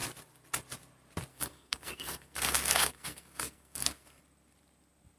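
Footsteps and rustling in dry leaves and grass: a dozen or so short crunches, one longer brush about halfway, stopping a little past two-thirds of the way in.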